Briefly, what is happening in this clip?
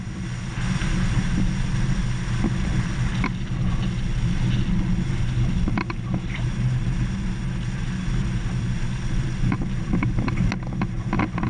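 Vehicle driving on a gravel dirt road: steady low engine and tyre noise, with scattered short clicks and knocks from the rough surface.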